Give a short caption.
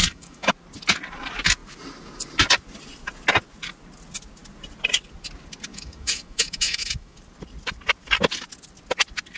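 Small metal parts handled in assembly.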